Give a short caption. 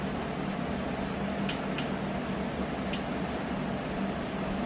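Room air-conditioning unit switched on: a click.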